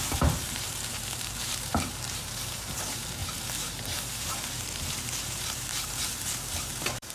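Onions and ground spices sautéing on low heat in a nonstick wok, a steady sizzle with a wooden spatula stirring and scraping through them. The spatula knocks sharply against the pan twice in the first two seconds.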